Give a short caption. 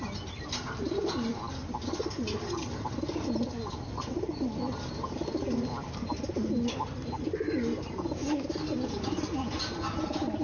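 Many racing homer pigeons cooing together, overlapping coos, with occasional sharp clicks.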